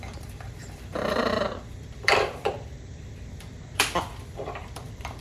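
Macaws eating frozen peas from a stoneware cup: sharp beak knocks and clicks on the cup and perch, with a short rough call from one of the birds a little over half a second in.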